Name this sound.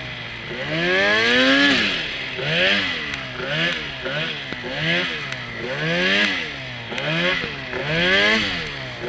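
snowmobile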